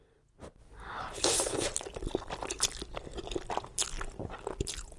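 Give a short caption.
Close-miked eating: chewing and crunching of crispy fried soya drumsticks, momos and noodles, with wet mouth clicks.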